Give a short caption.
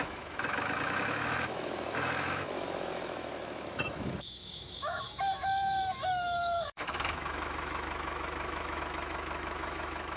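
Tractor engine idling steadily.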